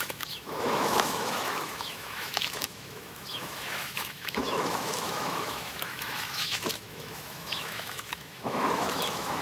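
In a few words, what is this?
mud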